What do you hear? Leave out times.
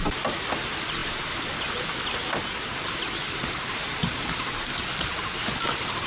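Hollow knocks and clacks of green bamboo poles being handled and fitted into a wall, a few at a time.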